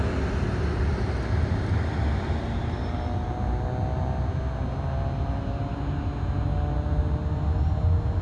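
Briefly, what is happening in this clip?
Vehicle noise: a steady low engine rumble.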